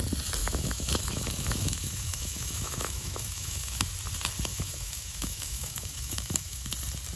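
Bratwursts sizzling on a grill rack over a small wood fire in a folding twig stove, with faint irregular crackles and pops from the burning wood.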